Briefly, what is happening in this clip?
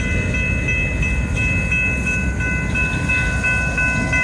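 Freight train of coal gondolas rolling past, with a dense low wheel-and-rail rumble and clatter. A steady high ringing runs over it, typical of a grade-crossing bell.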